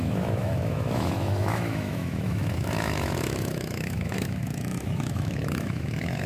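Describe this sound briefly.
Several trail dirt bike engines running, their revs rising and falling again and again over a steady low rumble.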